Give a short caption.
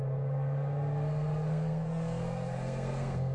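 Exhaust of a 2023 Toyota GR86's 2.4-litre flat-four with catless unequal-length headers, heard from inside the cabin while driving.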